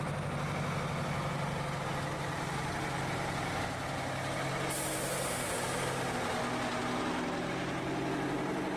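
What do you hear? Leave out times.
Heavy diesel semi-truck engines running steadily as big rigs pull slowly past one after another.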